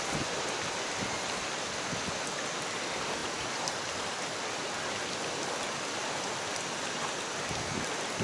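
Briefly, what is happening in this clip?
Steady hiss of flowing creek water.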